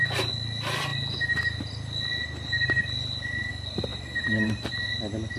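Night insects chirping steadily in a high, pulsing trill. Two sharp knocks come in the first second and a fainter one near the five-second mark.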